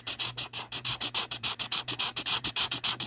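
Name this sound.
marker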